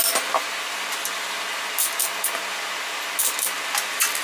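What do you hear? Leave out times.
Hand tools and Wilton Bullet bench vise parts being handled during reassembly: scattered metal clicks and knocks.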